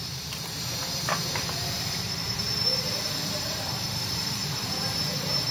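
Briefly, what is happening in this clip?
Metal parts handled on a steel plate.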